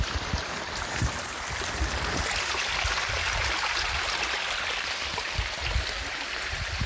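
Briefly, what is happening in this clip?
Rain pattering in fine scattered drops.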